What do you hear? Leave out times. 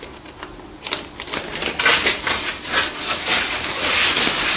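Cardboard packaging being opened and handled: flaps and inserts rubbing and sliding, with many irregular clicks and taps from the plastic case of an Eachine LCD5800D FPV monitor.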